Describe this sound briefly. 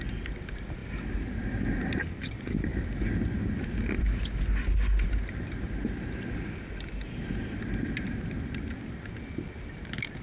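Muffled underwater sound picked up through a GoPro's dive housing: a low, swelling rumble with scattered sharp clicks and knocks.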